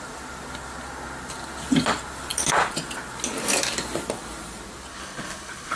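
Sharp clicks and knocks of a small metal-framed circuit board being handled and set down on a hard workbench: two knocks about two seconds in and just under three seconds in, the second the loudest, then lighter clatter and a couple of small clicks near the end.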